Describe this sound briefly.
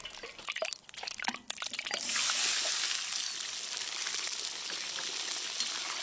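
Hot oil frying and sizzling in a cast-iron kazan, in two long stretches of steady hiss with quieter sizzling between them.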